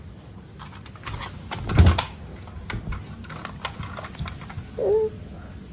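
Irregular light clicks and taps of a small plastic toy car being handled, with one louder bump about two seconds in.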